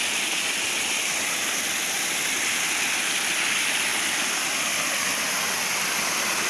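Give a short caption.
Stream water rushing over bare rock slabs at the head of a waterfall.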